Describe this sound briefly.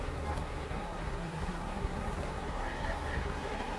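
Soviet L-class steam locomotives standing at a station: a steady low mechanical hum with faint steady tones above it, growing gradually louder.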